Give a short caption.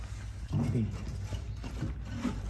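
Firewood being placed by hand into the open firebox of a small stainless-steel tent-sauna wood stove, the sticks knocking and scraping against the metal.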